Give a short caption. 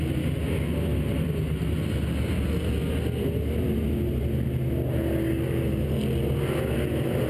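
A late model stock car's V8 engine idling, heard from inside the cockpit, with small rises and falls in pitch.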